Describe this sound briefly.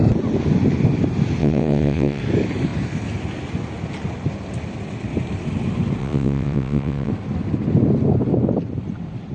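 Wind rumbling on the microphone over the sound of road traffic.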